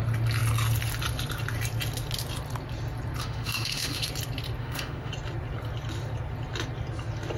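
Biting into and chewing a piece of fried chicken leg: faint, scattered crunches from the crust, a semi-crunch, which the cook puts down to olive oil added to the Crisco shortening softening the crust.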